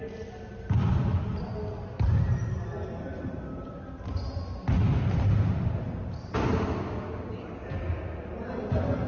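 Volleyball being hit during a rally: four sharp smacks spread over about six seconds, each ringing on in the echo of a large gym. Players' voices call out between the hits.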